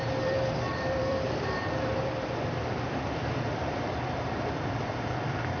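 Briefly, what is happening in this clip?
Three-rail O-gauge model trains running past on the layout: a steady rumble of metal wheels and electric motors on the track.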